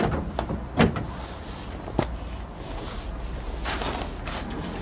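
Hands working at an open car bonnet: a few separate sharp clicks and knocks, then a short scraping rustle about four seconds in.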